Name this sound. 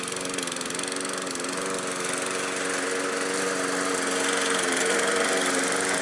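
lawn mower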